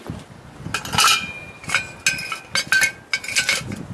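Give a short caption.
Power miter saw cutting through metal channel.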